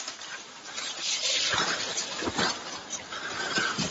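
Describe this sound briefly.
Footsteps on a hiking trail.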